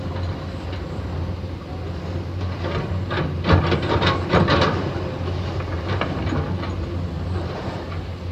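Distant hydraulic excavator's diesel engine running with a steady low hum. A burst of clanking and knocks comes about three and a half seconds in and lasts a little over a second.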